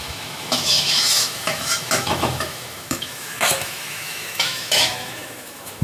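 Steel spatula and steel plate clinking and tapping against each other and the kadai as fried pieces are lifted out of the oil, about eight separate knocks, with faint sizzling of the hot oil.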